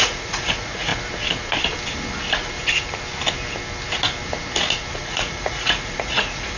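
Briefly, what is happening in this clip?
A carving knife with a modified Mora blade making small slicing cuts in basswood.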